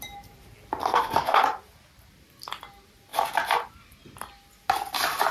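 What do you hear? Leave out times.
Slate cubes crunching as they are handled, in about six separate bursts.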